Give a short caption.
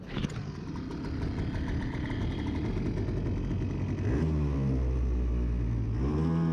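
Small two-stroke HangKai 3.6 hp outboard motor being pull-started again after a stall.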